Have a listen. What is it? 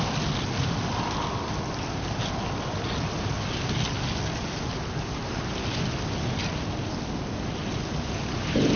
Soundscapes > Nature
A light breeze, the rustle of reeds. The rustle of dry grass
breeze, dry, gras, reeds, rustle, rustling, wind